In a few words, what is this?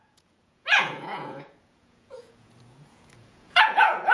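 dog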